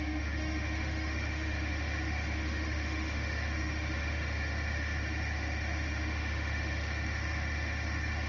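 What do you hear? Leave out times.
John Deere 6506 tractor and slurry tanker running steadily while injecting slurry: a deep continuous engine hum.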